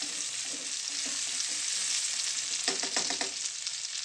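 Chopped onion and tomato sizzling steadily in hot oil in a karahi. A short run of sharp clicks comes about three seconds in.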